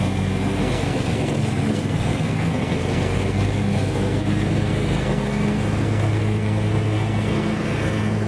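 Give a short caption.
Zero-turn riding mower's engine running steadily under load as it cuts deep, overgrown grass.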